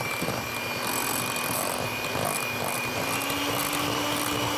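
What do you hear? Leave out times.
Moulinex electric hand mixer starting up and running steadily, its wire beaters whisking a batter in a glass bowl.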